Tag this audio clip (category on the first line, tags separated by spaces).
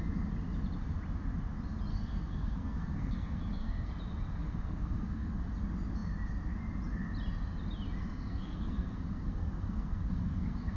Soundscapes > Nature
alice-holt-forest phenological-recording meadow nature natural-soundscape raspberry-pi soundscape field-recording